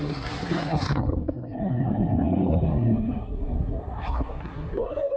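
Water splashing as a man ducks himself under in a hydrotherapy plunge pool, then muffled churning and bubbling with the microphone under water, the high end cut off suddenly about a second in.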